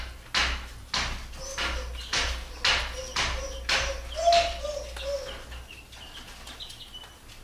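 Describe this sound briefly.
Chicks peeping faintly and repeatedly while a broody hen gives low, drawn-out calls.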